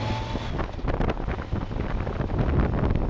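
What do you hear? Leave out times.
Riding on a BMW K1200R Sport motorcycle: wind rushing over the camera microphone, with the bike's inline-four engine running underneath as a low drone.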